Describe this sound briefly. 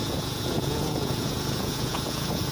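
Honda Activa scooter riding along, its small single-cylinder engine running steadily under wind and road noise.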